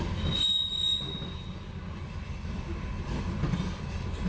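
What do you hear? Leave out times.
Loaded coke hopper cars rolling past in a steady heavy rumble of steel wheels on rail.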